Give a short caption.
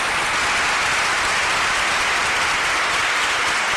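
Audience applauding.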